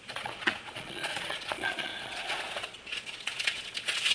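Plastic trading-card pack wrappers crinkling and crackling as they are handled and torn open, with sharp little clicks through it.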